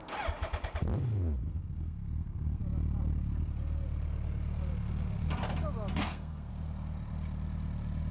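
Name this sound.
motorcycle engine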